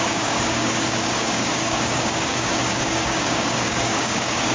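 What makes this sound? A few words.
background hiss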